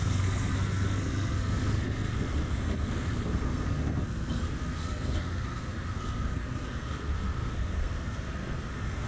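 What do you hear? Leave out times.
Steady road traffic noise with a continuous low rumble, heard from a moving bicycle.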